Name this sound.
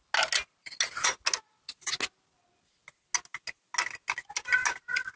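ratchet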